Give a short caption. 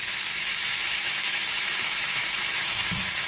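Diced potatoes and carrots frying in olive oil with sliced sausage in a ceramic-coated pan.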